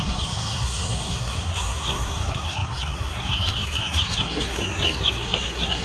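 A flock of young chicks peeping: many short, high, falling cheeps that grow more frequent toward the end, over a low steady rumble.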